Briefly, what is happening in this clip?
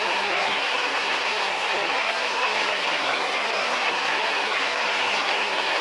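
Shallow stream flowing steadily over stones, a constant, even rush of running water.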